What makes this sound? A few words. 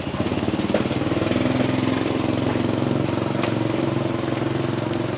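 motorbike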